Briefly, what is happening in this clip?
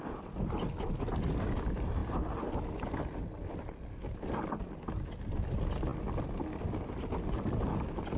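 Specialized Turbo Levo e-mountain bike riding down a rocky dirt singletrack: tyres crunching over loose stones and the bike rattling and knocking over bumps, with wind rushing over the action camera's microphone.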